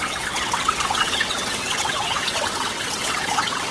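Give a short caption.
Small forest brook trickling over stones, a steady water sound with many small splashes.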